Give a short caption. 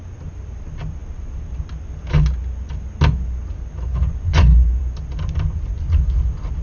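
Irregular light clicks and taps of a screwdriver working a screw into a monitor's sheet-metal back panel.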